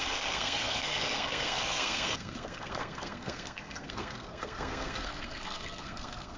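A loud, steady rush of water for about two seconds that cuts off suddenly. Then tap water splashes into a plastic basin while pork intestines are swished and rubbed clean in it by gloved hands.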